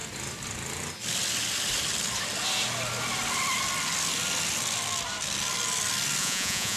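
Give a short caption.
Several race-prepared car engines running hard on a dirt track, their pitch rising and falling as the drivers rev and lift, over a loud wash of track noise.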